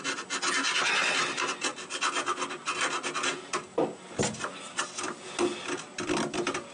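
Hand file scraping back and forth inside an old plastic drain-pipe fitting, in repeated rasping strokes about two to three a second, with a few sharper knocks of the tool against the pipe.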